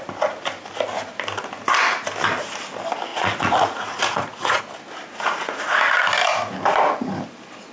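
Cardboard cartridge box being opened by hand: rustling and clicks as the end flap is pulled open and the plastic tray of rifle cartridges is slid out. The handling noise stops near the end.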